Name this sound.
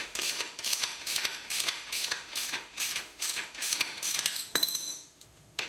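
ratchet wrench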